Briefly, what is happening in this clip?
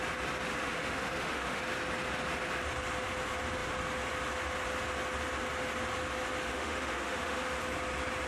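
EH500 electric freight locomotive standing with its cooling blowers running: a steady, loud whirring with one constant whining note.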